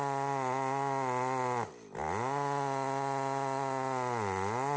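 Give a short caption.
Stihl 880 two-stroke chainsaw with a 50-inch Cannon bar cutting into a large fir trunk, the engine running hard under load, its pitch sagging and recovering as it bogs in the cut.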